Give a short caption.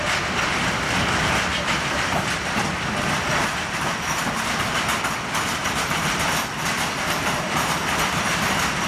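Long freight train of open box wagons rolling steadily past, with rapid clicking of the wheels over the rail joints.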